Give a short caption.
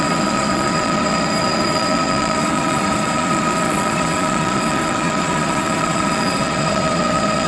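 Steady drone of a helicopter heard from inside its cabin, a constant mechanical hum with several unchanging whining tones over engine and rotor noise.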